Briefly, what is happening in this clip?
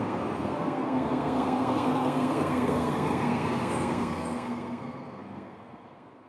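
City street traffic noise with a steady low engine hum from a vehicle nearby.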